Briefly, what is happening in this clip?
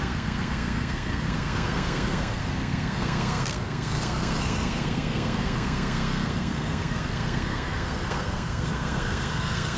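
Motor scooter engines running in slow, crowded street traffic, with a steady low rumble on the microphone and a background of people's voices.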